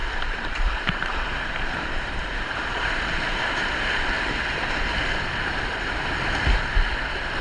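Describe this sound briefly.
Rushing river water around a kayak on a white-water run, with wind buffeting the microphone.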